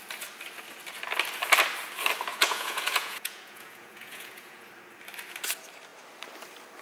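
Paper envelope being opened by hand and sleeves of film negatives pulled out: a run of crisp paper crackles and rustles, loudest about one to three seconds in, then a few soft rustles.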